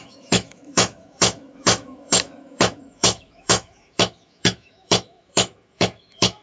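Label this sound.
hammer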